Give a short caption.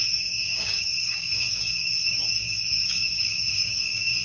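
Steady high-pitched drone of forest insects, a constant chorus held at a few fixed pitches, with a couple of faint clicks.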